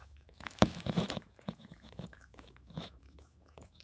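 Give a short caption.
A Maine Coon cat chewing and crunching breaded fried chicken.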